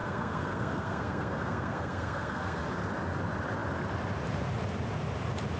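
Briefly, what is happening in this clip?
Steady rush of a shallow, rocky stream's running water, its tone shifting abruptly a couple of times.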